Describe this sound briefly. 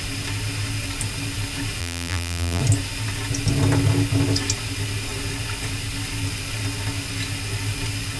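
Thin stream of tap water trickling into a stainless steel sink, over a steady low hum.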